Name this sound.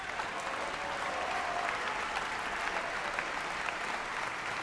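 audience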